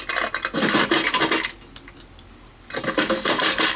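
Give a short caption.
Clattering and rattling of small objects being rummaged through, in two bursts.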